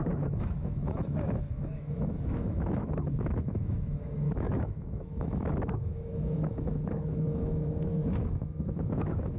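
Boat engine running steadily, with wind buffeting the microphone.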